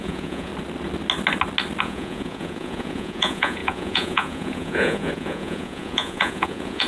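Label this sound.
remote control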